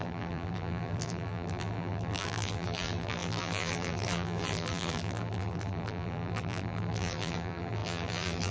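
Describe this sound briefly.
Plastic packaging being crinkled and torn open in irregular bursts of crackling and clicks, over a steady low hum.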